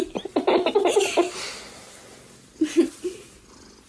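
Domestic cat purring close up, in rapid low pulses: a longer run at the start and a short run about three seconds in.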